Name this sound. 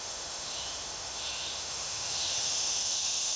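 cicada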